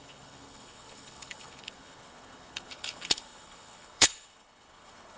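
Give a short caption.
Sharp metallic clicks and clacks of a compact semi-automatic pistol being handled: a few single clicks.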